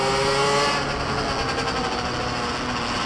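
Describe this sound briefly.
Go-kart engine running hard on track.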